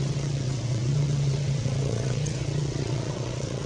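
A motor engine running steadily nearby, swelling a little about a second in and then holding.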